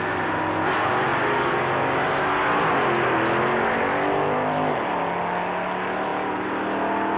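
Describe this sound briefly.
Two Pro Gas drag racing cars' engines revving up and down at the starting line.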